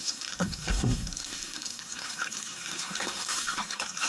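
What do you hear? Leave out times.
A steak sizzling in a frying pan on a portable gas stove.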